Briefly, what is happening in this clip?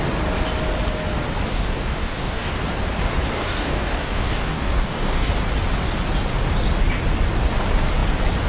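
Shallow seawater sloshing and lapping as a gloved hand works in it.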